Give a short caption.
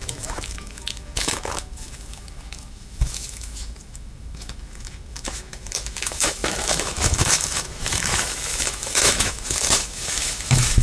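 Plastic wrapping tearing and crinkling as cardboard game tiles are unwrapped and handled.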